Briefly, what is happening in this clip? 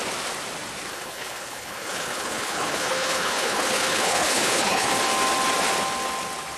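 Ocean surf: waves wash in three slow surges.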